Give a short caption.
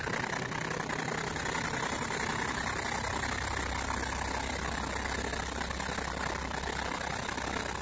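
Pilot boat's engine running steadily at low speed while the boat holds alongside a ship's hull.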